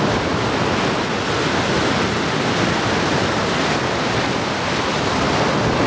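Sea surf: a steady, loud rush of breaking waves.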